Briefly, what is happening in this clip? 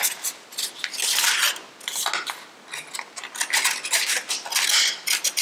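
Tissue-foil origami paper crinkling and rustling in the hands as it is folded and creased, in quick irregular crackles.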